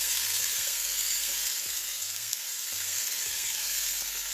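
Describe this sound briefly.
Marinated chicken pieces sizzling in hot oil in a Ninja Foodi's inner pot on the high sear/sauté setting, a steady frying hiss.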